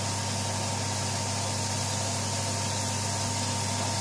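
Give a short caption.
Button mushrooms and spiced onions sizzling in a frying pan while being stirred.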